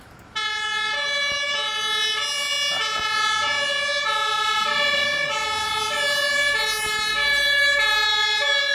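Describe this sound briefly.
A car passes.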